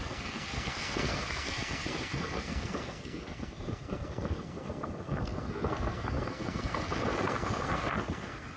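Small waves breaking and washing up a beach, with wind buffeting the microphone. The hiss of the surf swells near the start and again, loudest, about seven and a half seconds in.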